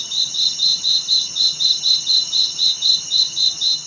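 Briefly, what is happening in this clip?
Crickets chirping.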